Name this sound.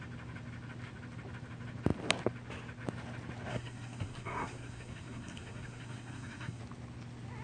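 dog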